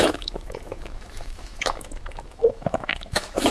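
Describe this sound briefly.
Close-miked eating of stewed beef knee bone: wet biting, chewing and smacking of soft, very tender meat and tendon, with sauce squelching as gloved hands pull it apart. The sounds come as irregular clicks and short bursts.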